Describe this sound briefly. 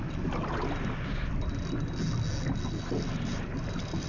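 Wind rumbling on the microphone and water lapping against a small boat's hull, with a few faint scattered clicks.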